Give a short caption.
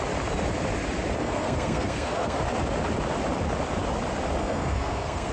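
Wind buffeting the microphone over a steady wash of Caribbean surf at rising tide.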